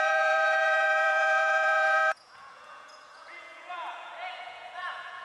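Basketball shot-clock buzzer sounding loud and steady for about two and a half seconds as the clock runs out, then cutting off abruptly. Short sneaker squeaks on the hardwood court follow.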